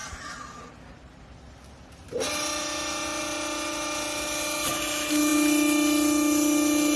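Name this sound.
hydraulic baler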